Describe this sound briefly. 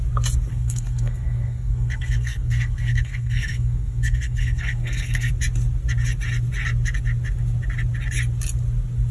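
Felt-tip marker pen writing on paper stickers and sticky notes, in short scratchy strokes that come in patches with brief pauses, over a steady low hum.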